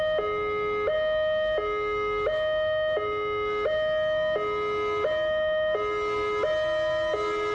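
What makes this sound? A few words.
level crossing siren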